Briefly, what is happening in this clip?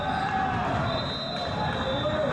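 Volleyball players and spectators calling out and talking over one another, with a ball bouncing on the court and brief high sneaker squeaks on and off.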